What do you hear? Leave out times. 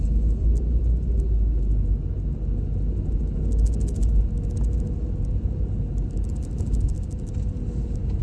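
Steady low road and engine rumble of a car being driven, with a faint engine hum drifting slightly up and down.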